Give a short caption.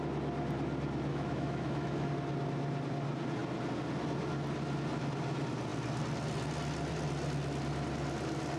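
Diesel locomotive engine running steadily with a deep hum at the platform.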